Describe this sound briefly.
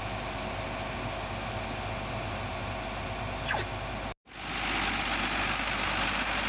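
Iveco 10.3 L six-cylinder turbo diesel engine of a New Holland CR9070 combine idling steadily.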